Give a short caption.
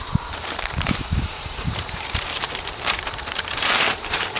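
Steady high-pitched chirring of insects, one voice pulsing rapidly.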